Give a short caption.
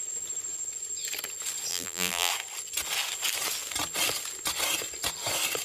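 A metal digging blade chopping and scraping into dry, hard soil, in a quick irregular run of knocks and gritty scrapes with loose earth being pried out of a small hole.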